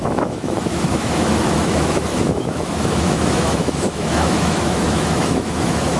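Wind buffeting the microphone on a moving passenger ferry, over the rush of churned water in its wake and a low steady rumble.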